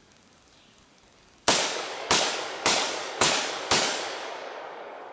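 AR-15 rifle with a 20-inch upper firing five semi-automatic shots of .223 ammunition, about two a second, starting a little under one and a half seconds in. The reports trail off in a long fading echo. The rifle cycles every round without a hitch.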